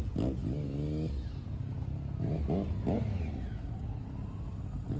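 Motorcycle engines revving and accelerating over a steady low engine rumble, the pitch climbing in the first second and again about two and a half seconds in.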